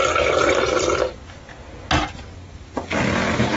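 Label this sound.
liquid pouring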